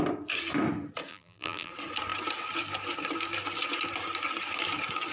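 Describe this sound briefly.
A spoon stirring curd in a bowl, clinking and scraping against the bowl's sides.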